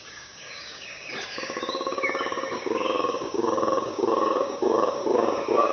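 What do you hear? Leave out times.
Mantled guereza (black-and-white colobus) monkeys giving their territorial roaring call. The call comes in three bouts of rapid, rhythmic pulsed roars.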